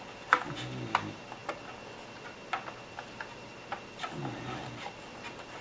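Scattered small clicks and light scraping of a small kit nut driver and a 2 mm nut against the hard plastic of a model truck cab as the nut is run on. The sharpest click comes just after the start.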